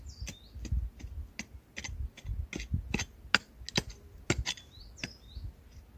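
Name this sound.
knocks and birds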